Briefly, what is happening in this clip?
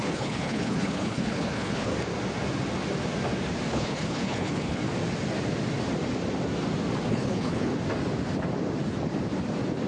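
Passenger train running over a steel truss railway bridge, heard from an open door of the moving coach: a loud, steady rumble of wheels on rail and bridge girders.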